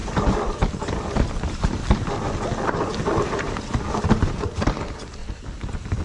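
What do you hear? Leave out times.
Propain Ekano 2 CF electric mountain bike ridden over a rough, rooty trail: a constant clatter of the bike and its tyres over the ground, full of small knocks, over a heavy low rumble.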